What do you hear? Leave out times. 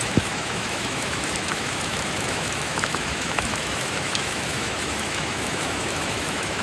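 Steady rain falling in a conifer rainforest: an even hiss with scattered louder drops striking close by.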